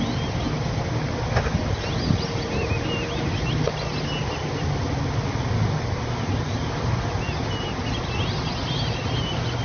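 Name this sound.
duck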